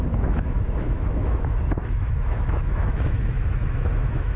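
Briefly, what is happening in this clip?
Wind buffeting on the microphone of a bicycle action camera as the road bike rides at speed: a loud, steady, low rumble with no breaks.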